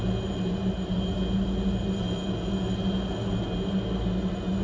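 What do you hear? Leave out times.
Rescue helicopter running on the ground, engines and rotors turning steadily without winding down: a constant low drone with a steady high turbine whine above it, heard through a window pane.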